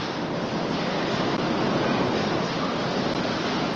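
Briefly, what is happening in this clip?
Steady, loud roar of heavy factory machinery on a shovel-plant floor, an even din around a flywheel press working red-hot steel, with no distinct strokes standing out.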